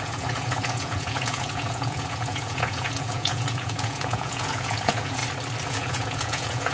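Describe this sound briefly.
Hiryūzu (ganmodoki) tofu balls deep-frying in hot oil.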